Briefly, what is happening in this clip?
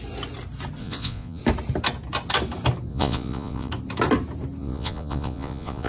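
Hand ratchet clicking in short, irregular strokes.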